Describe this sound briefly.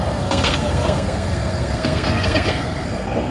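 Road traffic.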